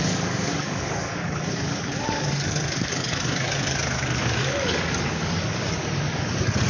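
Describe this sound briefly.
A motor vehicle's engine running steadily at low revs close by, over street traffic noise.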